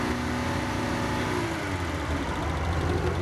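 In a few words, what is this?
car engine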